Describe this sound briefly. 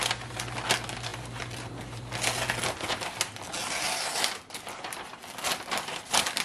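Roll of wrapping paper crinkling and crackling with many small ticks as it is slit with a small retractable-blade package opener and pulled apart by hand.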